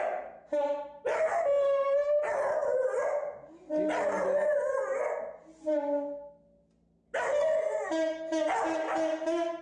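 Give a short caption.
A saxophone playing long held notes while a dog howls along with it.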